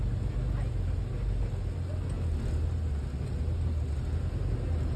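Steady low rumble of a bus's engine and road noise, heard from inside the moving bus.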